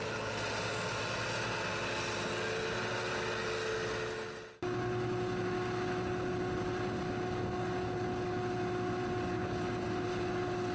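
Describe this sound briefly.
275 hp Cummins diesel engine of an amphibious manure-lagoon agitation boat running steadily under load.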